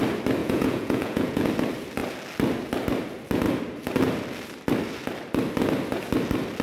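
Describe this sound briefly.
Aerial fireworks going off in quick succession.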